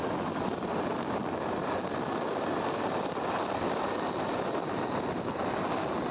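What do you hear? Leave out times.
Steady wind rush buffeting the microphone of a moving motorcycle, with the motorcycle's engine running beneath it.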